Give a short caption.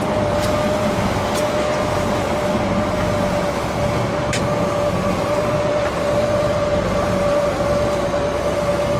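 A motorboat's engines run at steady cruising speed: a constant drone with a steady whine, over the rush of water and wind.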